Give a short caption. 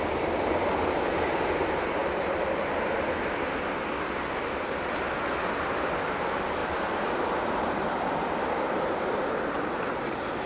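Boeing 767-200ER's twin turbofan engines spooling up to take-off thrust.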